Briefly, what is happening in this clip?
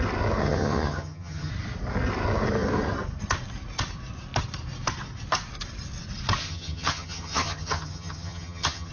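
Claw hammer driving nails into wood.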